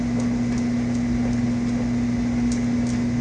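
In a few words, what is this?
Newton's cradle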